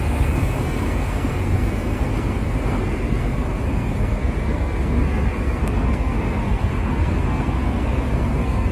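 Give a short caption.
Steady city road traffic noise from a busy street below: a continuous rumble of passing cars.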